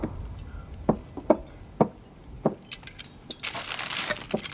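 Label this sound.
tableware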